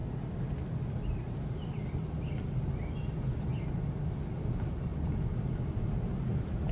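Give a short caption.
Steady low engine and road rumble inside a car's cabin while driving slowly.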